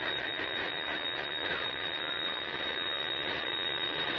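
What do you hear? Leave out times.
Cargo jet airliner's engines running loudly: a dense steady rush with a high, steady whine on top, growing slightly louder.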